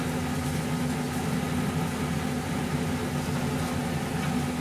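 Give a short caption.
Steady hum of a running kitchen appliance.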